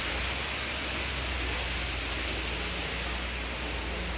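Belanger and MacNeil car wash tunnel equipment running: a steady rushing hiss of spraying water over a low, even machine hum.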